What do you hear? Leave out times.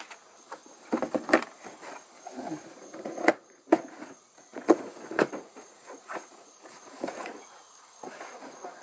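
A cardboard box being handled and opened by hand: irregular knocks, scrapes and rustles of the cardboard flaps. Behind it runs a steady, high, pulsing insect chirp.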